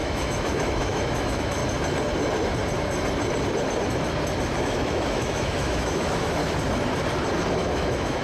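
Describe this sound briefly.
Freight train passing close by: diesel locomotive engines and rolling wagons, with wheels clicking over the rail joints. The sound is loud and steady.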